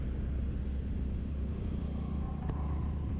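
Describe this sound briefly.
Wind buffeting the microphone with road and tyre noise as an e-bike pulls away and rides along a road.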